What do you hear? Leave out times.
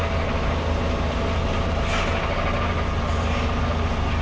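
DAF truck's diesel engine running steadily.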